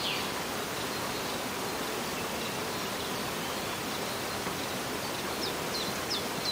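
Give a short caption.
Woodland ambience: a steady hiss with an insect hum, and songbirds singing.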